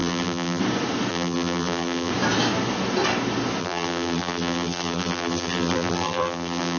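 Parmigiano Reggiano rasped on a flat hand grater, a run of quick scraping strokes heard most clearly from about two and a half seconds in, roughly two a second, over a steady kitchen ventilation hum.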